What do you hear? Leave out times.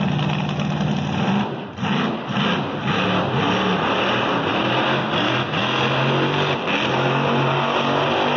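Monster truck engine revving hard as the truck drives on a dirt track, its pitch rising and falling.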